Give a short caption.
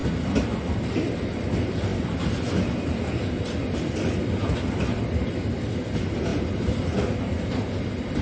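Freight train wagons rolling past, a steady rumble of steel wheels on rail with a continual scatter of clicks from the wheels going over the track.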